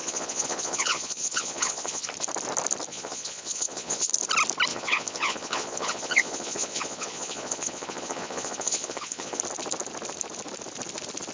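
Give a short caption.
Footsteps and rustling as someone walks a woodland trail through undergrowth.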